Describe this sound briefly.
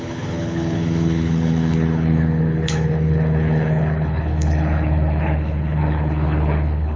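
A low, steady mechanical drone made of several held tones.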